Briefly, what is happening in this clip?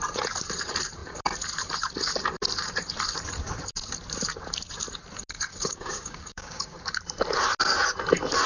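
Close-miked chewing and wet mouth sounds of a person eating rice and curry by hand, a steady run of small crackles and smacks, with the soft squish of fingers working rice and curry on the plate.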